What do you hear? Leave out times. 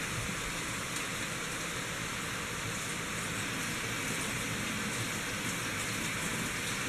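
Ground beef sizzling steadily in a large pan on the stove, frying over sautéed onions and green peppers.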